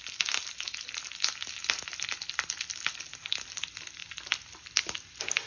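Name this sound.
frying oil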